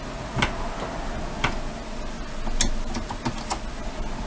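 Screwdriver turning a threaded screw into the metal chassis of a VCR mechanism, giving irregular light clicks and ticks.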